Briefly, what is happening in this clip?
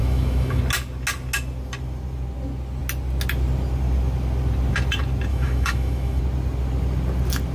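Hard pangi (kepayang) seeds and the steel lever tool that cracks them clicking and knocking as they are handled.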